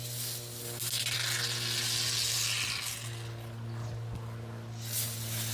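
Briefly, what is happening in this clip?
Expanding spray foam hissing out of an aerosol can in two bursts.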